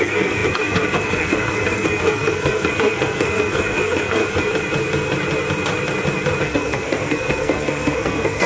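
Kenwood Chef XL Titanium stand mixer's motor running steadily under heavy load as its dough hook kneads a 2.5 kg bread dough, the mixer's rated maximum. The motor gives a steady whine over a dense, irregular ticking.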